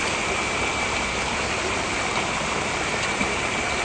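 Steady rushing, water-like noise at the edge of a prawn pond, with a thin steady high-pitched tone running through it.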